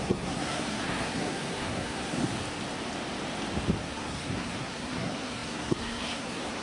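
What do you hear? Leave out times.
Typhoon wind and driving rain in a continuous rushing noise, with a few stronger gusts rising out of it.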